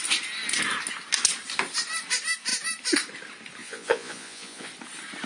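Scuffling, clicks and scraping as a beagle plays with a battery-powered toy rabbit on a hard tile floor, with a run of quick high chirps about two seconds in.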